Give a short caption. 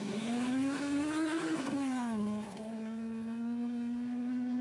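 Two rally cars on a gravel stage, one after the other, each engine accelerating hard, its pitch climbing and dipping at the gear changes.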